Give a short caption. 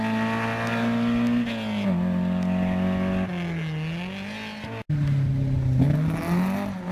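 Toyota Corolla AE86 rally car's four-cylinder engine revving hard, its pitch repeatedly climbing and falling with gear changes and lifts as it drives through the stage.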